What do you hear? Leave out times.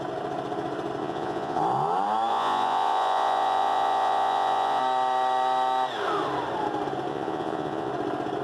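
Ryobi BP42 backpack blower's 42cc two-stroke engine running steadily at low speed.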